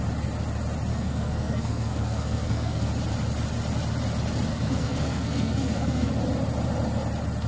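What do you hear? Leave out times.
Automatic gantry bus-wash machine running: a steady low motor hum with the hiss of water spray as its rotating brushes scrub the bus.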